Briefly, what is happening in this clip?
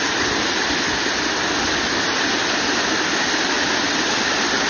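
Tiered outdoor fountain splashing steadily as water spills over its stone ledges into the pools below, with jets spouting at the top.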